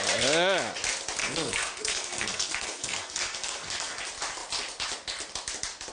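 A small audience laughing and clapping. The quick, dense hand claps are strongest in the first seconds and slowly thin out and fade.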